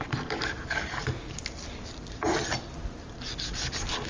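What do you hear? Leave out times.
Chef's knife sawing back and forth through raw salmon flesh and skin, trimming the belly flap, the blade rasping and scraping against a plastic cutting board in repeated strokes.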